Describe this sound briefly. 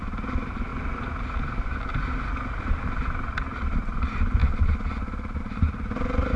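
Dirt bike engine running steadily on a rough trail, its note shifting briefly with the throttle several times, with occasional knocks and rattles from the bike over the bumps.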